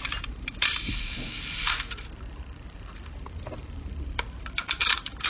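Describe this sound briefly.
Leica IIIG cloth focal-plane shutter fired at a slow speed.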